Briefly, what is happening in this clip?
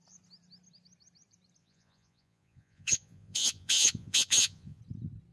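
Black francolin calling.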